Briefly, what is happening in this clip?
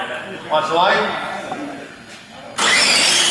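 Electric R/C monster trucks racing, their motors and gears whining, with voices in a large hall.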